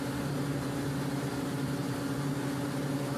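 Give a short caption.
Atlas Copco GA160 rotary screw air compressor running with a steady machine hum.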